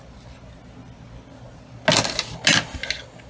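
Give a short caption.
Scissors and hands working a corduroy velvet ribbon bow, with faint snips and handling clicks.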